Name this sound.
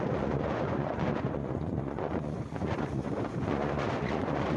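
wind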